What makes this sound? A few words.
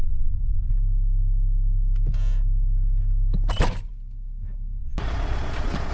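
hum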